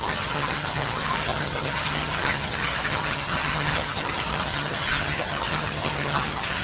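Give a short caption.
Hot spring water pouring steadily into a concrete soaking tub, a continuous gushing flow.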